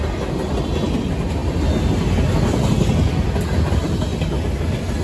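Freight cars (covered hoppers and tank cars) rolling past close by: steady noise of steel wheels running on the rails.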